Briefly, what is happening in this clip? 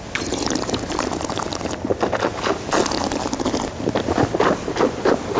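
A person tasting red wine: sipping and slurping it, with a series of short wet mouth sounds and small clicks in uneven bursts.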